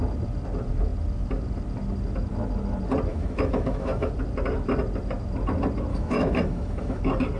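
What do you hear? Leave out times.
Irregular clicks, clinks and knocks of metal camping cookware being handled, coming in clusters with short pauses between.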